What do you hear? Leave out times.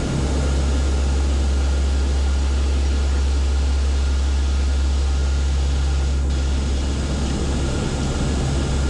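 NASA C-130's four turboprop engines and propellers running steadily at takeoff power during the takeoff roll, heard inside the cockpit: a deep, constant propeller drone under loud engine and rushing-air noise.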